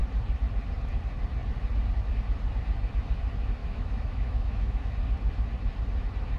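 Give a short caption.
Steady low mechanical rumble with a faint hum, unbroken and even, with no distinct kitten cries standing out.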